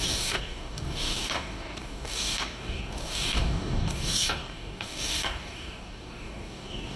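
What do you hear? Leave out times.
Round baler twine knife being honed by hand on sandpaper.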